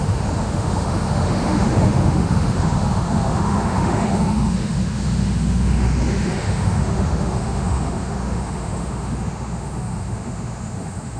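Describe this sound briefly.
A motor vehicle engine running.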